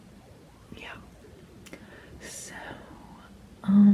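Soft whispered speech from a girl: a few quiet, breathy phrases, with a faint click just before the middle.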